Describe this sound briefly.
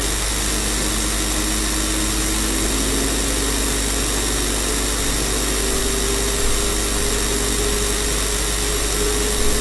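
Steady low electrical hum and hiss on the recording.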